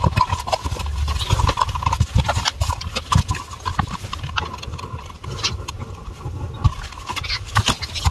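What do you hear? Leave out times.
Irregular small clicks, taps and snips of hands-on electrical wiring: pliers working copper wire ends, with wires and a plastic receptacle knocking against a plastic wall box.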